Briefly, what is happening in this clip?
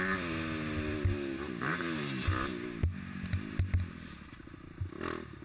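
2012 Honda CRF250's four-stroke single-cylinder engine revving up and easing off again and again as the dirt bike is ridden hard around a motocross track, with frequent sharp knocks and clatter over the bumps.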